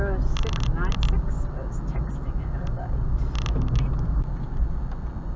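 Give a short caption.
Engine and road rumble heard inside a moving car's cabin.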